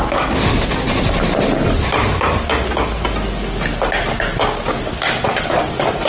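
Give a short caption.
Wire balloon whisk stirring thin pancake batter in a plastic mixing bowl, an irregular run of quick clicks and taps as the wires hit the bowl while flour is mixed into the milk and eggs.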